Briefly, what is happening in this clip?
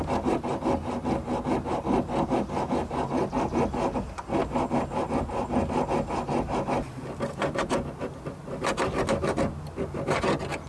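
A bare hacksaw blade, tape wrapped on as a handle, sawing back and forth through a rusted metal transmission cooler line in short, rapid strokes.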